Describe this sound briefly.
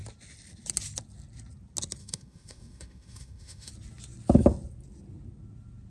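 Snap-ring pliers and small metal valve parts being handled on a towel-covered bench. Scattered light clicks and soft rustling.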